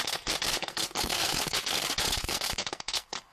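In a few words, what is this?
firework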